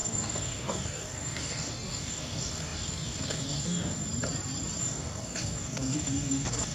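Insect ambience: a steady, unbroken high-pitched insect tone, over a low, even background rumble with a few faint clicks.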